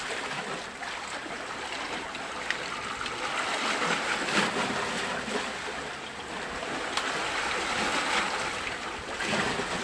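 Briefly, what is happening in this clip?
Sea waves washing against a rocky shore, a steady rushing noise, with a few short clicks over it.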